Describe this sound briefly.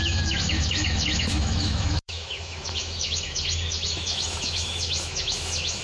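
Outdoor ambience of many rapid high chirps from birds and insects over a low rumble, faint overall.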